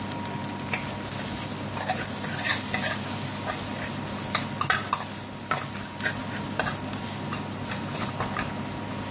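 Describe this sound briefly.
Chopped onion, garlic, bay leaves and curry powder frying in ghee in a metal frying pan, with a steady sizzle.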